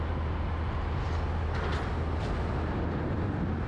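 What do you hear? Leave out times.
Road traffic with heavy semi-trailer trucks driving past: a steady, loud low diesel rumble mixed with road noise.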